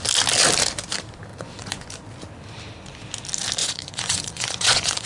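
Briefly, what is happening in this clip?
Foil wrapper of a Panini Donruss baseball card pack being torn open and crinkled by hand, in short faint rustles.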